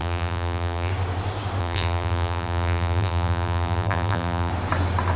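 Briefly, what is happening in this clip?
A screwdriver clicking against nickel-plated round-head wood screws as they are turned to line up their slots, a few sharp ticks at a time.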